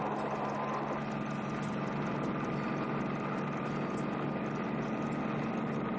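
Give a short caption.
Helicopter running steadily overhead.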